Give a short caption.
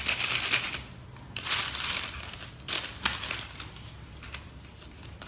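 Small plastic Magic Tracks race-track pieces rustling and clicking as they are handled and snapped together.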